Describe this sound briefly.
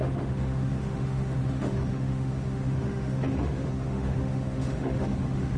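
Electric train running, heard from inside the driver's cab.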